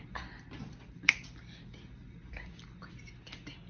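A single sharp finger snap about a second in, against quiet room sound.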